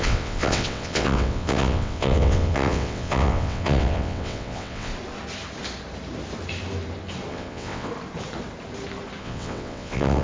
Dpto. Prehistoria y Arqueología - Facultad de Filosofía y Letras, 28049 Madrid, España - Faculty stairs
In this audio you can hear people going up and down the faculty stairs. The materials with which the stairs have been constructed, have made the stairs produce a sound that has become a characteristic sound of this faculty.
Gear:
Zoom h4n
- Cristina Ortiz Casillas
- Erica Arredondo Arosa
- Carlos Segura García
- Daniel Daguerre León